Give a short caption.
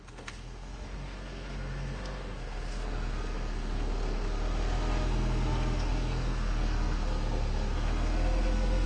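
Off-road 4x4's engine running under load as the vehicle crawls over rough ground, heard from close under the chassis.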